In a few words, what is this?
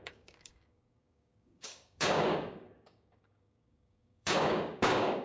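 pistol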